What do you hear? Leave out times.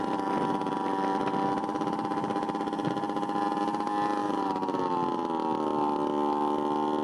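Honda Urban Express moped engine running flat out under heavy wind noise.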